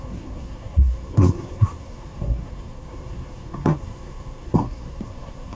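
Hands laying out and smoothing cut fabric pieces on a work table: light handling noise with a series of short taps and thumps, about half a dozen spread irregularly.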